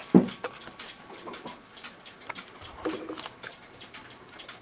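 A mechanical clock ticking steadily and faintly, with one thump just under half a second in.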